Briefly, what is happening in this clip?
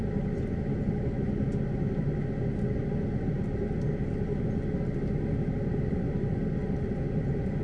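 Vehicle engine running steadily, heard from inside the cab: an even low rumble with a faint steady hum over it.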